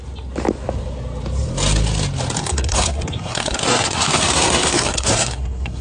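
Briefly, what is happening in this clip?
Grocery items and bags being handled in a car's cargo area.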